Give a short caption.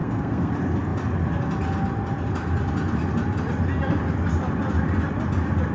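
Düwag GT6 articulated tram pulling away and gathering speed, heard from inside.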